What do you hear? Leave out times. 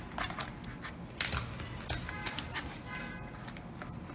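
Depron foam-board parts being handled and pressed into their slots, giving irregular crackles and clicks of foam rubbing and pressing, over a faint steady low hum.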